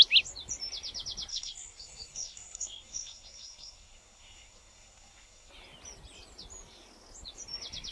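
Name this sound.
bird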